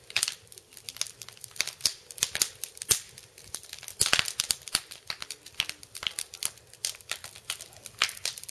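Burning scrap wood crackling, with irregular sharp pops and snaps from the planks as they burn.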